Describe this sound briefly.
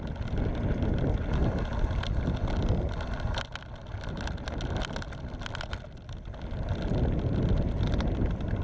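Mountain bike riding fast down a dirt forest singletrack: tyres rumbling over the ground, chain and frame rattling with frequent clicks and knocks, and wind buffeting the camera's microphone.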